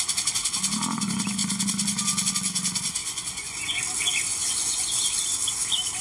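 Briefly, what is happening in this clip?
Male lion giving two low, drawn-out calls.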